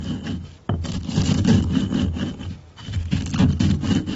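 Lumps of copal resin being crushed and ground with a pestle in a stone mortar: faint crunching and scraping strokes in three bursts, with short pauses between them.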